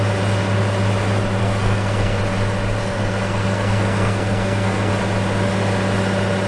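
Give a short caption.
Steiger Tiger III ST450 four-wheel-drive tractor's Cummins KTA1150 diesel engine running steadily under load while pulling a tandem disc.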